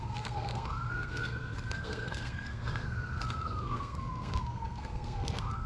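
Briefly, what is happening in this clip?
Emergency vehicle siren on a slow wail: a single tone rises quickly.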